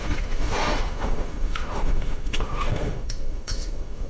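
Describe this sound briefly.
Close-miked chewing and smacking of a person eating noodles, a dense run of short, wet mouth clicks.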